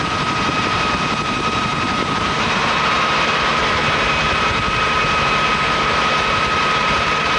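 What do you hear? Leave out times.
Helicopter in flight, heard from inside the cabin: a steady engine and rotor drone with a constant high whine on top.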